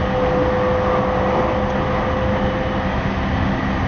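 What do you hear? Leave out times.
Running noise heard inside a JR East E231 series suburban train car (equipment-renewed, Hitachi IGBT-VVVF inverter) cruising between stations.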